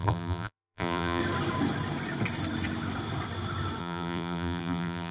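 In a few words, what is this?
insects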